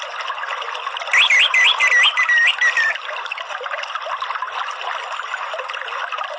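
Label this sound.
thrush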